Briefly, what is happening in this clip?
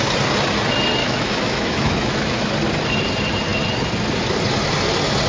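Ambulance vans driving off, their engines heard under a heavy, steady outdoor noise.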